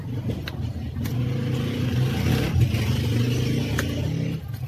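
A motor vehicle engine running, louder from about one and a half seconds in and dropping away near the end, with a few sharp clicks.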